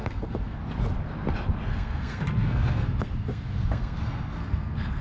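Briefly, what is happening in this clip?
A basketball bouncing on an outdoor hard court, with scattered sharp impacts and footsteps, over a steady low rumble.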